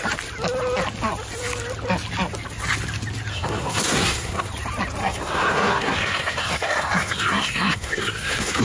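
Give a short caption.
A flock of backyard chickens clucking steadily.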